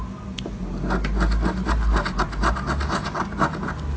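A coin scratching the scratch-off coating of a paper scratch card, starting about a second in: quick back-and-forth rasping strokes, about six a second.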